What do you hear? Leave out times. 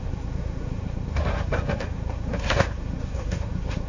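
Steady low hum with scattered knocks and clatters of someone rummaging through things.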